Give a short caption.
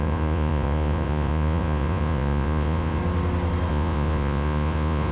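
Ventrac 4500Z compact tractor's engine running steadily under load, driving its 72-inch finish mower deck through tall grass, heard from inside the cab.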